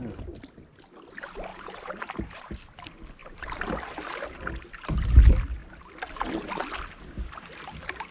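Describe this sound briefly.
Kayak moving across the water: irregular splashing and sloshing of water against the hull.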